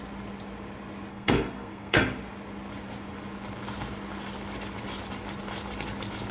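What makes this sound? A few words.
spatula stirring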